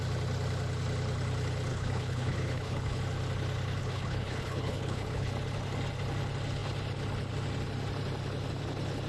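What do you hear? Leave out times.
John Deere 5045D tractor's three-cylinder diesel engine running steadily while the tractor drives along the road, heard close by from the driver's seat beside the upright exhaust.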